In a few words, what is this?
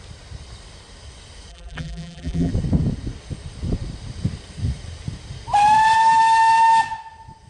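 steam locomotive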